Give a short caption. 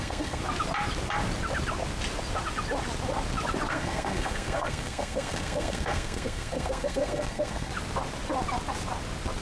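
A small flock of chickens clucking in short, soft calls throughout.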